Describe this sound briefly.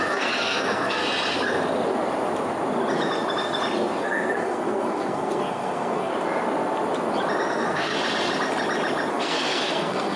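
Crows calling in quick runs of several short, rasping caws with pauses between runs, as they mob a grey-headed fish eagle. A steady high hiss runs underneath.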